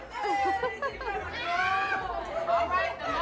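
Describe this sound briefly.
Several women talking and calling out over one another: overlapping chatter.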